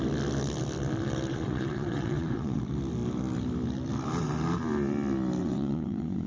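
Motocross dirt bike engines revving, the pitch climbing and dropping as the throttle is worked, with a marked rise and fall about four and a half seconds in.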